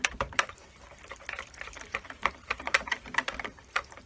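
Wire whisk stirring thin cold-process soap batter by hand in a ceramic bowl: irregular clicks and scrapes of the wires against the bowl, several a second, with a light liquid swish. The batter has not yet reached trace.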